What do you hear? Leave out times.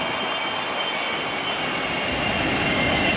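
Korean Air Boeing 777's twin jet engines on landing rollout.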